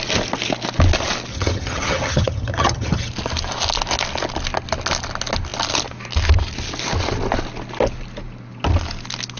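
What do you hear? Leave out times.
Foil trading-card packs being torn open, with wrappers crinkling and cards rustling as they are handled. Irregular ripping and crinkling, broken by clicks and a few dull thuds on the table.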